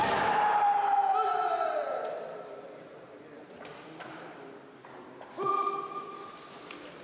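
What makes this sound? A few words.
kiai shout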